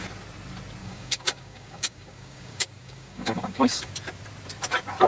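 Metal parts of a belt grinder's tool arm being handled and fitted together: a few sharp, separate clicks and clinks, then quicker runs of clicking near the end as a plate is slotted into the arm.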